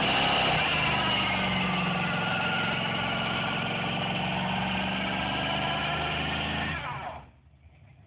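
Pickup truck doing a burnout: the engine is held at high revs while the spinning rear tyre squeals. The sound cuts off suddenly about seven seconds in.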